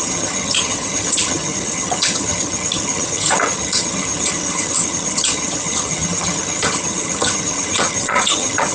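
Eating sounds: scattered irregular clicks and soft wet smacks of chewing and of fingers mixing biryani rice on a plate, over a faint steady high-pitched whine.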